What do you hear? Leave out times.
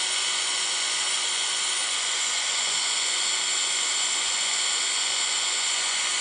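Electric heat gun running steadily, its fan whining over a hiss of blown air as it shrinks a heat-shrink crimp connector onto a wire.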